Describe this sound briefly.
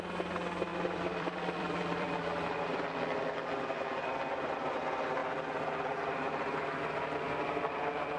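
An aircraft passing low overhead.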